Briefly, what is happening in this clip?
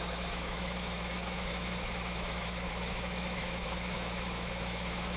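The original Chevrolet small-block V8 of a 1976 Corvette, warmed up and idling steadily, running without misses.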